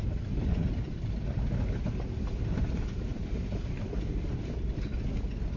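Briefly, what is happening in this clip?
Low rumble of a 2013 Toyota 4Runner SR5 heard from inside the cabin as it crawls along a dirt trail: engine drone and tyres rolling over dirt and rock, with scattered knocks.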